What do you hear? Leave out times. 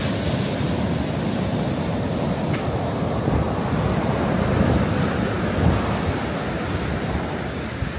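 Ocean surf breaking and washing up a sandy beach, a steady rush that swells and eases with the waves, with wind buffeting the microphone as a low rumble.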